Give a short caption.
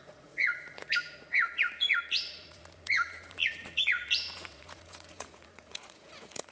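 Male superb lyrebird singing during his tail-fanned courtship display: a fast, varied run of loud whistles and sweeping notes, some rising and many falling, in short phrases with brief gaps between them.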